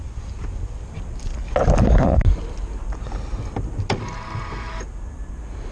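A rattling clatter about one and a half seconds in, then a sharp click as the Audi A8's boot-lid latch is pushed shut with a key, followed by a short electric motor whir that cuts off suddenly.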